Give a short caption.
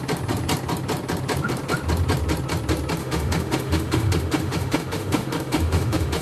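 Portable embroidery machine stitching steadily at speed, its needle going up and down with a rapid, even ticking clatter. The machine has just been oiled, which has changed how it sounds.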